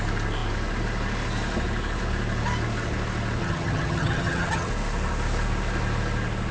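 Land Cruiser safari vehicle's engine idling steadily with a constant low hum.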